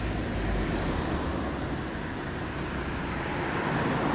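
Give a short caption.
Road traffic noise.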